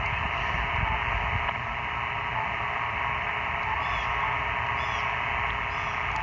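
Receiver static hissing steadily from a Yaesu HF transceiver's speaker, tuned to the 40 m band on lower sideband. Short faint beeps come every second or so as its front-panel buttons are pressed.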